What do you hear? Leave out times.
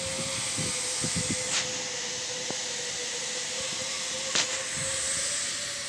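Outdoor shipyard background noise.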